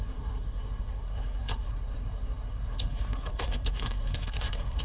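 Small RC car drivetrain parts and a plastic replacement-part bag being handled on a workbench: one light click about one and a half seconds in, then a quick run of small clicks and crackles from about three seconds in, over a steady low hum.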